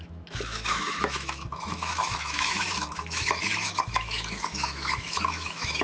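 Bar spoon churning crushed ice in a metal julep cup. It makes a continuous rattling scrape of ice against metal, with many small clinks, starting about half a second in.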